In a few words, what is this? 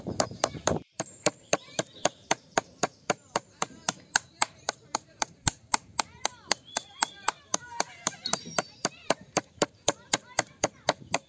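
chopping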